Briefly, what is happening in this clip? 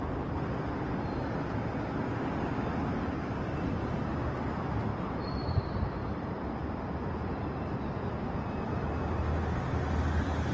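Steady street traffic noise: a continuous hum of passing cars and buses.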